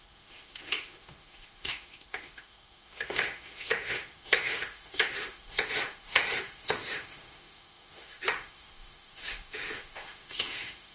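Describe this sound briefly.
A knife cutting fresh red chili peppers on a wooden cutting board.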